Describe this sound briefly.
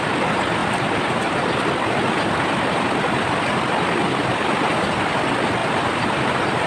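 Steady rush of a shallow, rocky river flowing over and between stones.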